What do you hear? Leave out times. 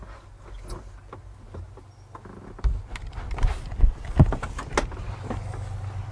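A camera being grabbed and handled inside a parked car: scattered clicks and knocks.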